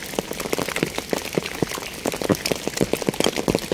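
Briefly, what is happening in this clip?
Rain falling steadily: a dense, uneven scatter of sharp individual drop strikes over a continuous high hiss.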